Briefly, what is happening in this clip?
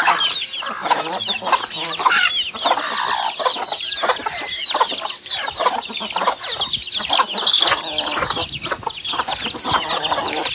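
A flock of native chickens clucking as they feed. Many short sharp clicks run all through it, the beaks pecking at feed on the dirt.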